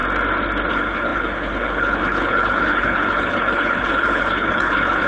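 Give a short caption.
ULPower engine and propeller of a Zenith 750 light aircraft running steadily at takeoff and climb power, heard from inside the cockpit.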